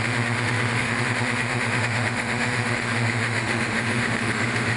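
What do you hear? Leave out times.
Six brushless motors and propellers of a Y6 multirotor whining steadily in flight, heard close-up from a camera hardmounted to the frame. The pitch shifts a little now and then as the throttle changes.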